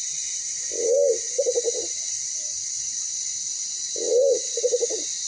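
A pigeon cooing twice, about three seconds apart: each call is a deep arched note followed by a few quick pulsed notes.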